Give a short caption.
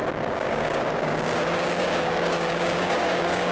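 Thunder Saloon race car's engine heard from inside the car, running hard at high revs with a steady note.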